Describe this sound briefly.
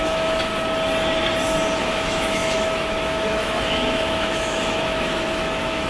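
Steady hum of an airport check-in hall: a constant mechanical drone with a steady high tone through it, and faint voices in the background.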